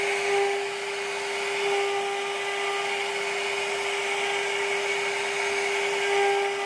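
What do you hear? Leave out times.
CNC router spindle running at a steady high pitch while its bit carves relief patterns into a wooden panel.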